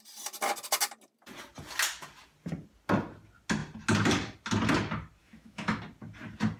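Dresser drawers on bottom-mount drawer slides being pulled out and pushed shut again and again, a series of short sliding runs, each ending in a knock as a drawer closes.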